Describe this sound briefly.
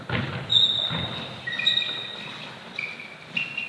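Football being kicked and bouncing on a hard sports-hall floor: several sharp thuds that echo in the hall, mixed with short high squeaks of trainers on the floor.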